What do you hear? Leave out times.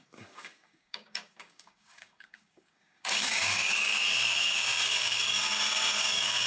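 Hand-held electric drill spinning a valve-seat grinding stone against a 45-degree diamond dressing tip, redressing the stone's face.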